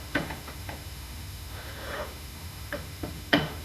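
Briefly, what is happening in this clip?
Hammer striking a metal driver to set a new aluminum bushing into a connecting rod's small end. A few light taps come first.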